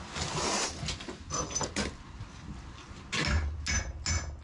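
Hammer striking metal held in a bench vise: a few lighter knocks with a slight ring, then a quick run of about five hard blows roughly two or three a second, starting past halfway.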